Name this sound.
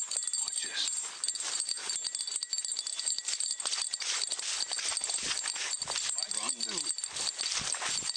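rustling vegetation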